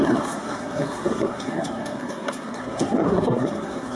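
Wind buffeting the camera microphone in irregular gusts over a steady outdoor hiss, the strongest gust near the end.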